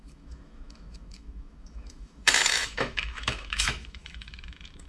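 Small metal screwdriver bits clicking and rattling in a plastic bit case as they are sorted through. Faint scattered clicks first, then a louder, dense run of rattling about halfway in.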